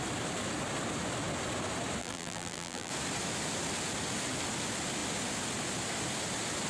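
Niagara Falls: a steady rush of water pouring over the falls and crashing onto the rocks below. It turns hissier about two and a half seconds in.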